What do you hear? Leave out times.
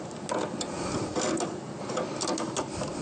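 The pressure arm on a CK Worldwide WF-5 TIG wire feeder's drive rollers being clamped down by hand and its spring tension knob turned.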